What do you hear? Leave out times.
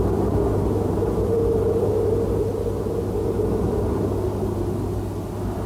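Steady low drone of an aircraft in flight.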